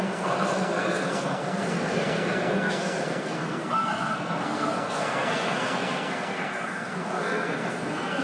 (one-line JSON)
{"title": "Zeleznicka stanica, (Train station) Belgrade", "date": "2011-06-15 17:44:00", "latitude": "44.81", "longitude": "20.46", "altitude": "77", "timezone": "Europe/Belgrade"}